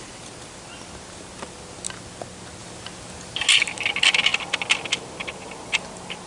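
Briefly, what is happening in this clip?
Gear-handling sounds.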